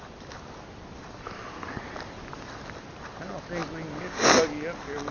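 A person sniffing once, sharply, through the nose about four and a half seconds in, over a faint voice humming or murmuring during the second half.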